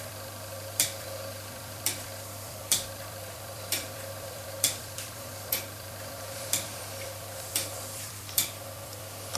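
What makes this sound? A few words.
clock escapement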